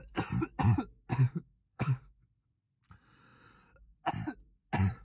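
A man coughing in a fit: a breath in, then several sharp coughs in quick succession, another breath, and two more coughs near the end.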